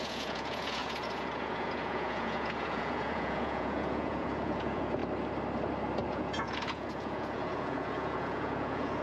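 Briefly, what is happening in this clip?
Heavy-duty wrecker's diesel engine running steadily.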